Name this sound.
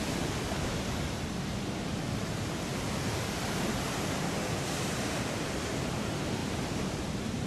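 ocean waves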